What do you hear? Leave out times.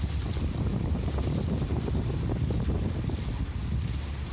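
Wind buffeting the microphone over the low, steady rumble of a fishing boat at idle, with water splashing and lapping at the hull where a beluga whale is at the surface.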